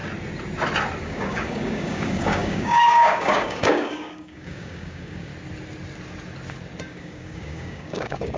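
Heavy steel truck chassis rails knocking and scraping against each other as they are shifted by hand, with a loud ringing metal clang about two and a half seconds in.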